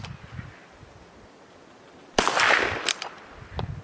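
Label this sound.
revolver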